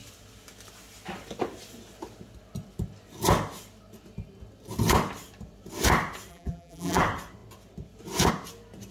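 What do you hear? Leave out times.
Cleaver slicing lemongrass stalks on a wooden chopping board.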